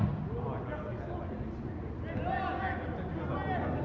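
A soccer ball kicked once just after the start, a short thump, followed from about two seconds in by players' raised voices calling out across the pitch.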